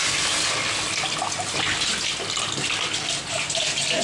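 Tamarind water poured in a stream into a clay pot of sautéed curry masala, splashing as the pot fills.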